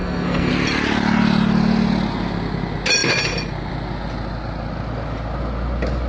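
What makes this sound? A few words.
truck engine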